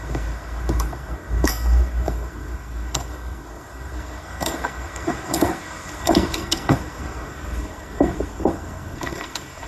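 Irregular small clicks and taps of a die-cast toy car and a soldering iron being handled on a workbench mat as the car's riveted base is pried at. A faint low hum runs underneath.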